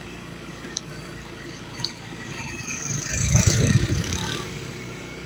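Motorcycle engine running steadily while riding, with road and wind noise. A louder swell of rumble and hiss builds and fades about halfway through.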